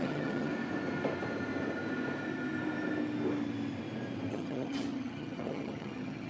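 Onboard sound of a JR 103 series electric train car (KuMoHa 103-1512): a steady running rumble with faint whines and a low hum that dips slightly in pitch, growing gradually quieter toward the end. There is a single knock right at the start.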